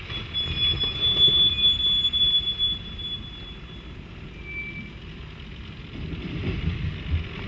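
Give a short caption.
2016 Nissan Navara pickup with its 190 PS 2.3-litre twin-turbo diesel crawling off-road over long grass and brush: low engine and tyre rumble.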